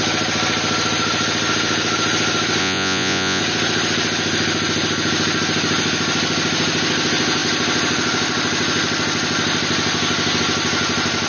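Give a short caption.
Log band sawmill running steadily, a continuous machine drone from its drive and band blade.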